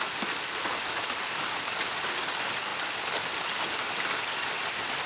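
Heavy storm rain pouring onto pavement and parked cars: a steady, even hiss.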